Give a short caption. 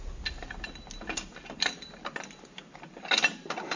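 Steel hitch pin and washers being worked into the holes of a steel quick hitch and tractor lift arm.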